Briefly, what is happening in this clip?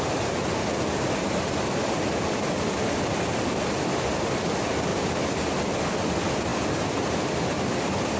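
Janet's Foss waterfall pouring into its plunge pool: a steady rushing of falling water that holds an even level throughout.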